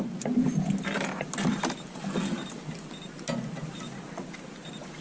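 Scattered knocks, clicks and rustling of an angler handling his rod and a just-landed fish in a small fishing boat, the sharpest knocks about half a second, a second and a half, and three and a half seconds in.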